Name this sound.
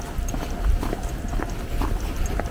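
footsteps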